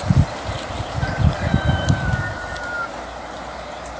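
Wind gusting on the microphone for the first couple of seconds, over the faint steady hiss of a small running stream. A single thin whistled note, falling slightly in pitch, is held for about two seconds in the middle.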